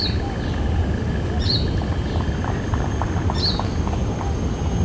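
A bird repeats a short, high call three times, about every two seconds, over a low steady outdoor rumble, with a faint high steady whine like an insect behind it.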